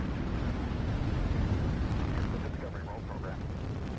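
Space Shuttle launch: the two solid rocket boosters and three main engines make a deep, steady, crackling rumble as the shuttle climbs just after liftoff. Faint voices come through the rumble about two-thirds of the way in.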